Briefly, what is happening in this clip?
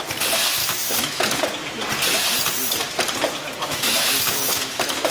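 Mectec T50 inline tamp-and-blow label printer cycling.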